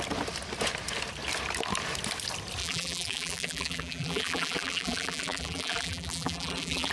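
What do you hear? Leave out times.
Water sloshing and pouring in a plastic basin as a catch of small fish is rinsed and the water tipped out onto grass.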